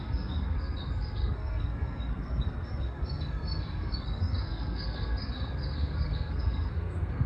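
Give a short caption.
Small songbirds chirping in a dense, high chorus of short repeated notes that never lets up, over a low steady rumble.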